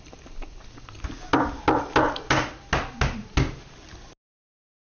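Boiled eggs knocked against a hard table surface to crack their shells: about seven sharp knocks, about three a second, starting about a second in.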